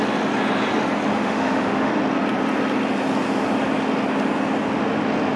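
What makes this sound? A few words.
sawmill machinery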